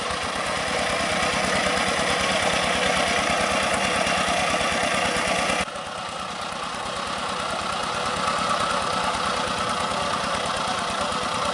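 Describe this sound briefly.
Single-cylinder diesel engine of a two-wheel hand tractor running steadily under load while tilling a rice field, a fast, even chugging.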